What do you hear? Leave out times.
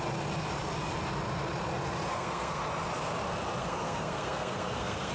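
Jet airliner engines running loud on and near the runway, a dense rushing noise over a steady low drone.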